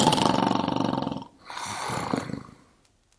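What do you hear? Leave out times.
A woman imitating loud, exaggerated snoring.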